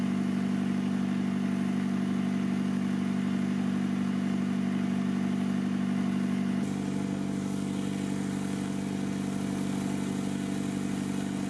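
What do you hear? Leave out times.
Trailer-mounted, engine-driven flood pump running with a steady, loud drone.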